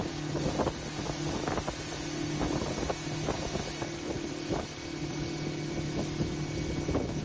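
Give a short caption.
Xpress H20B aluminium bay boat running at speed: the outboard engine drones steadily, with wind buffeting the microphone and irregular knocks.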